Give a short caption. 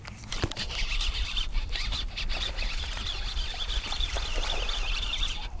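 A bass being hooked and reeled in on a baitcasting rod and reel.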